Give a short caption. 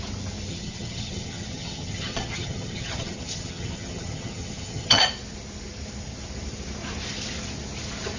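Dishwashing at a kitchen sink: tap water running.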